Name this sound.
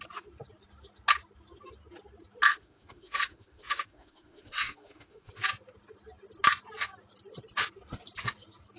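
bed making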